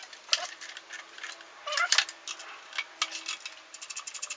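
Hand tools and a socket clinking against metal, then a ratchet clicking in quick, even strokes near the end, as the torque converter bolts are worked loose.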